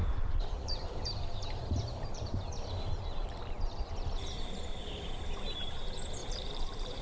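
Wind buffeting the microphone in a low rumble, with small birds singing in quick repeated chirps and, from about halfway, a thin steady high note.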